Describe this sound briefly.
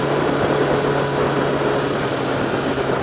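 Honda CBR1000RR Fireblade's inline-four engine running at steady cruising revs under a constant rush of wind and road noise.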